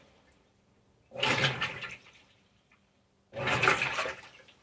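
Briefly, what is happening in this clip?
Maytag Centennial top-load washer agitating on the delicate cycle during rinse.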